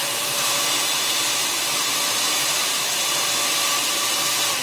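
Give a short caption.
Countertop blender puréeing tomato, onion and garlic, the motor running loud and steady.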